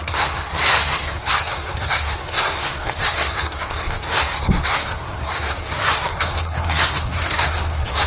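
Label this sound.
footsteps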